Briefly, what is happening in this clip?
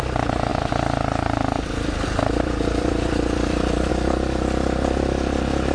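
ATV engine running as the quad is ridden, its note rising and falling with the throttle, with some clatter from the machine over rough ground.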